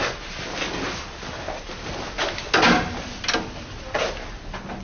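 Footsteps and a few scattered knocks and bumps of furniture in a small room, the loudest about three seconds in.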